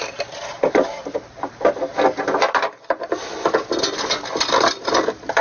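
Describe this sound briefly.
Irregular small metal clicks, scrapes and rattles as a bolt on a coiled fish wire is worked by hand through the holes of a Ram 3500's steel frame rail.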